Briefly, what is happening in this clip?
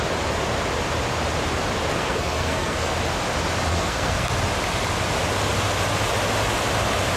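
Floodwater of the swollen Delaware River rushing steadily.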